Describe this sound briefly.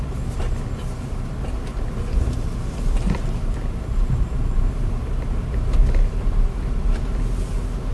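Cabin noise inside an Audi Q5 driving slowly over a rough dirt track: a steady low rumble of engine and tyres, with a few scattered knocks from the body and suspension over the bumps.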